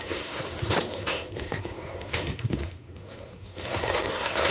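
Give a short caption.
Sack rustling and crinkling as wheat seed is poured from it into a seed drill's hopper.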